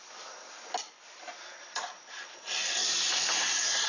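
Two sharp knocks about a second apart, then a flat file rasping along the rail edge of a chainsaw guide bar clamped in a vise: one long stroke starting a little before three seconds in, levelling the rail where the chain has worn it.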